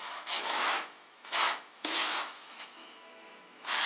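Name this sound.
trowel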